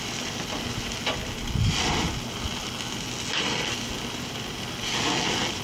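Bacon-wrapped pork loin sizzling steadily on the grate of a charcoal offset smoker. A thump comes a little over a second in, and a few sharp clicks follow, the loudest about three seconds in, as tongs and a bowl are handled.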